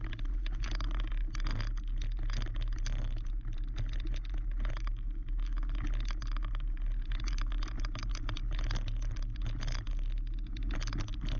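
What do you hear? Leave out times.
Mountain bike being ridden over a leaf-covered dirt singletrack: a steady low rumble with continual irregular rattling and clatter from bumps in the trail.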